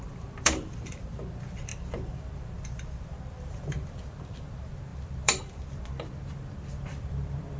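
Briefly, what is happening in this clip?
Sporadic sharp metal clicks and clinks of hand tools and parts on an Isuzu Panther's rear drum brake as the brake shoes are fitted.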